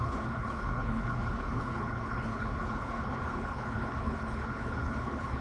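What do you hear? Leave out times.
Passenger lift car travelling upward: the steady hum of the ride.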